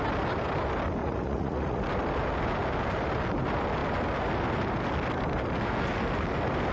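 Steady, loud wind buffeting a phone microphone on a moving motorbike at about 40 km/h, with road and engine rush underneath.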